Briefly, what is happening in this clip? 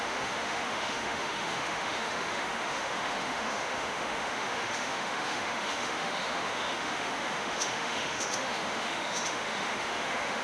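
Steady rushing of a whitewater river rapid.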